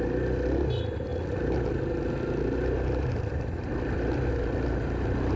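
Trail motorcycle engine running while the bike rides along a dirt and gravel road, heard close up from the bike itself, its pitch rising and falling a little with the throttle.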